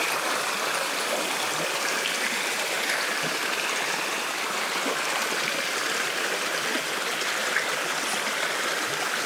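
Mountain creek running, a steady rush of water, with a few faint ticks over it.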